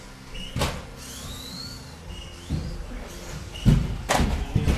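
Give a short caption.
RC buggies racing on an indoor carpet track: electric motors whining, rising in pitch as they accelerate. Several sharp knocks come through.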